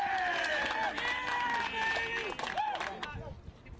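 Several voices shouting and cheering at once as a run scores in a baseball game, loud and overlapping with some long held yells, dying down a little over three seconds in.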